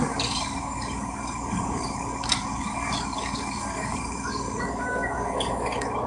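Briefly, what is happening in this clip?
Steady low drone of heavy construction machinery running.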